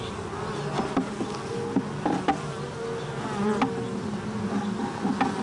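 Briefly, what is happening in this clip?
Honeybees humming around an open hive, with single bees passing close and their pitch wavering up and down. Over the hum, about eight sharp knocks and clicks from the wooden frames and hive box as a frame is worked loose.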